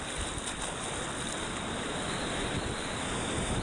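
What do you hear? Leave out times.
Whitewater rapids rushing loudly around a kayak as it is paddled down through them, with water splashing over the bow.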